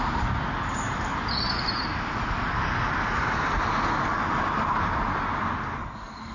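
Road traffic: a passing car's tyre and engine noise that fades away about six seconds in.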